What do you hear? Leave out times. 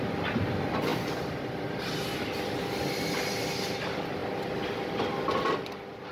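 Woodworking precision cross-cut saw running with a steady machine hum, with three short louder moments.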